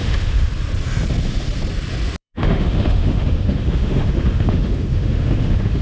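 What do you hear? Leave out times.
Wind blowing hard on the microphone over sea waves crashing on rocks.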